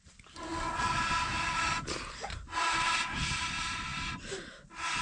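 Pressure cooker whistle blowing: a steady whistle of several high tones over a hiss of steam. It runs in three stretches broken by short pauses and cuts off abruptly at the end.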